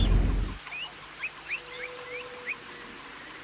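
A low, descending tone that stops abruptly a little over half a second in, followed by birds chirping: a run of short, quick calls over quiet outdoor background.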